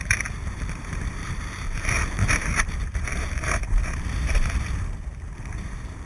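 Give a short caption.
Wind noise from the airflow of paraglider flight buffeting the camera's microphone: a steady low rumble.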